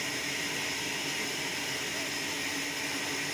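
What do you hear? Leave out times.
Large vertical band saw of a trolley sawmill running and sawing through a wooden log carried on its carriage: a loud, steady, high-pitched whir that does not let up.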